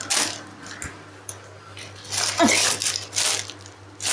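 Plastic wrappers crinkling in four or so short bursts as squishy toys in clear plastic packaging are handled and packed into a bag.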